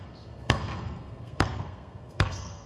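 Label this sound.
basketball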